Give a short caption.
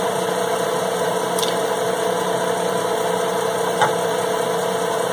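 Intertec Superbrain computer's steady running hum.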